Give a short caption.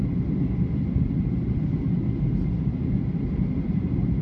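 Boeing 737-800 cabin noise heard from a window seat on approach: a steady, loud roar of engines and airflow with a deep rumble and a faint steady whine.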